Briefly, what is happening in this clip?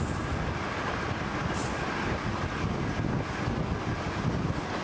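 Kominato Railway KiHa 200 diesel railcar running along the line: a steady rumble with the wheels clicking over the rail joints.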